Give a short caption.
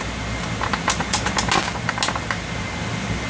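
Steady low hum of a running fan.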